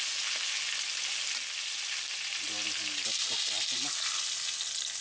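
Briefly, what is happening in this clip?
Quail pieces deep-frying in hot oil in a steel wok, a steady sizzle, with a metal spatula stirring and turning them.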